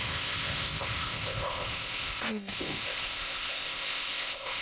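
Diced potatoes, peas and onions sizzling in hot mustard oil in a metal kadhai, stirred and scraped with a metal spatula. The sizzle is a steady hiss, with a sharp click of the spatula near the end.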